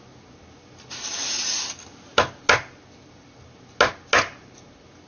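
Keso 2000S lock being tapped to free its pin-holding bar: three pairs of sharp metal taps about a second and a half apart, after a brief rustle of paper.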